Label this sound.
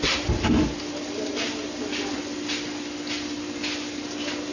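kitchenware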